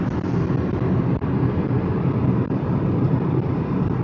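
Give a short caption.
Steady low rumble and hiss of a car's engine and road noise, heard from inside the cabin.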